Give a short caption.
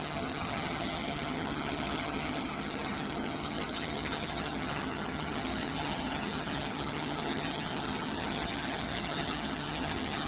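Large sawmill bench circular saw running steadily while it rips a mahogany plank fed along its table. The noise stays even throughout, with no break.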